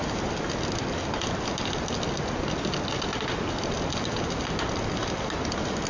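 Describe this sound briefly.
Burning dry grass and brush crackling, with irregular sharp snaps over a steady hiss.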